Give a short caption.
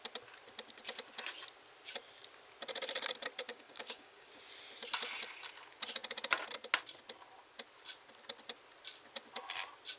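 Irregular light clicks and rubbing noises from handling a wristwatch with a metal bracelet, with a few louder rustling stretches.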